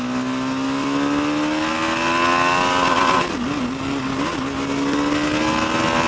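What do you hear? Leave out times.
TVS Apache RR 310's single-cylinder engine pulling under throttle.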